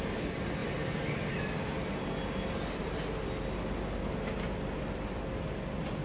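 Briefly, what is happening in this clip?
A moving train's rumble and wheel-on-rail noise heard from an open coach doorway.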